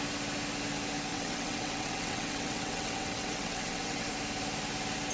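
Steady drone of workshop machinery running: a constant motor hum with two fixed tones over an even hiss, unchanging throughout.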